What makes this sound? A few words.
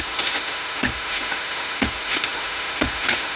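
shovel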